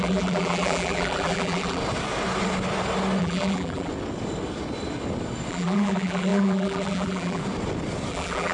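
Union Pacific 4014 Big Boy steam locomotive standing under steam, with a loud, steady hiss of escaping steam. A low hum cuts in and out underneath it.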